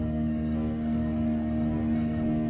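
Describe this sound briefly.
Jet airliner's engines heard from inside the cabin during the climb after takeoff: a steady drone with several held tones over a low rumble.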